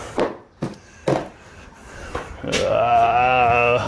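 Two sharp knocks about a second apart, then a man's long, steady hum held for over a second near the end.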